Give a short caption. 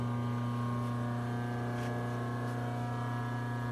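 Steady electrical hum, a strong low tone with several fainter steady tones above it, from the shop's three-phase supply running and the air compressor's AC solenoid humming.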